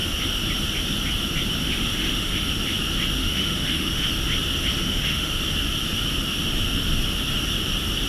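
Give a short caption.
Night chorus of frogs from nearby rice paddies, a steady high-pitched din over a low background rumble.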